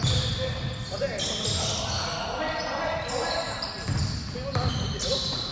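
A basketball bouncing on a wooden hall floor, a run of short low thumps as it is dribbled up the court, with voices in the background. The sound rings in the large sports hall.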